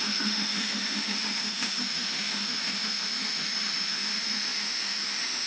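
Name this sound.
turntable motor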